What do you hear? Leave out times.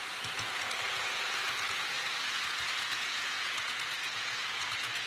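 HO scale model train, a diesel locomotive pulling flat cars on newly fitted steel wheels, rolling along the track: a steady rushing hiss with faint rapid clicking from the wheels on the rails.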